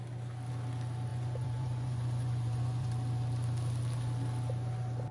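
Beef, potato, onion and green pepper frying in a wok over a gas burner: a steady sizzle over a low hum, the sizzle cutting off shortly before the end.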